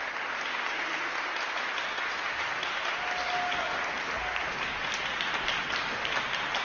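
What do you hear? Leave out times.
Concert audience and orchestra players applauding steadily after a performance.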